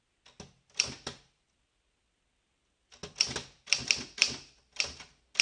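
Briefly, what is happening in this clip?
Olympia SG1 manual typewriter with a wide carriage being typed on, its type bars striking the platen in sharp clacks.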